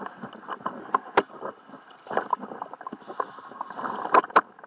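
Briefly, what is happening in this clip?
Lake water sloshing and splashing around a camera at the surface against a fiberglass boat hull, heard muffled, with many sharp clicks and crackles throughout.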